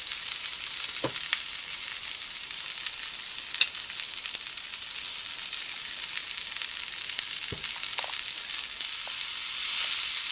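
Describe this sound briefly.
Bean sprouts, cabbage and onion sizzling on a hot black iron griddle plate: a steady frying hiss, with a few sharp clicks and knocks scattered through it.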